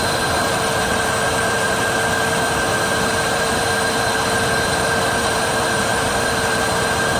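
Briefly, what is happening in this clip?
Hoover WindTunnel 3 High Performance upright vacuum switched on.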